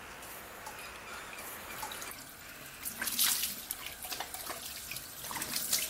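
Water splashing and dripping into a sink as a face is washed by hand: a faint run of irregular small splashes and drips, starting about two seconds in.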